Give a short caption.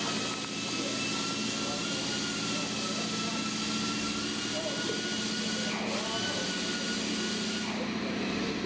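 A steady mechanical hum with a thin whine whose pitch drifts slowly down.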